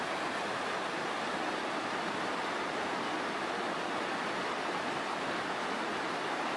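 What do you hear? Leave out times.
Waterfall of muddy floodwater pouring down sandstone ledges: a steady, dense rush of white water.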